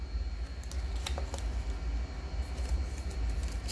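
A few light clicks and taps from trading cards and rigid plastic top loaders being handled, over a low steady hum.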